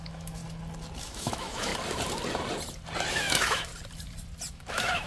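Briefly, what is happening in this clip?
Hobbywing 1800 SE electric motor and drivetrain of an RC rock crawler whining in short throttle bursts that rise and fall in pitch, with water splashing around the tyres as it climbs through a shallow creek.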